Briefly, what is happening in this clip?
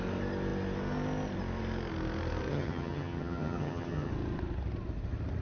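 ATV engine running at low speed.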